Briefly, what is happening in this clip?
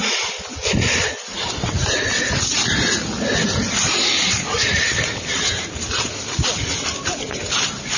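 Running footsteps crunching and rustling through dry fallen leaves on a steep forest trail, an irregular stream of short crunches, together with a runner's hard breathing.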